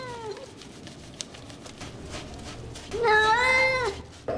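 Wet cat meowing while being shampooed in a bath: a call that trails off about half a second in, then a louder meow of about a second, about three seconds in, that drops in pitch at its end.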